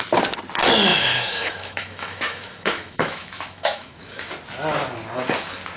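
Handling noise as a camera is moved and set down on a concrete floor: a run of knocks, clicks and rubbing, the loudest about half a second in. The vacuum cleaner's motor is not running.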